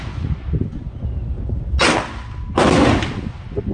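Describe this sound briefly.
Ruger Mark IV Tactical .22 LR pistol with a muzzle brake firing four single shots at uneven intervals, each a sharp crack with a short echoing tail.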